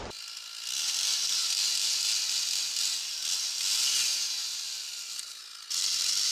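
Chainsaw cutting through a section of beech trunk, heard through a helmet-mounted camera as a steady rattling buzz that dips briefly before resuming.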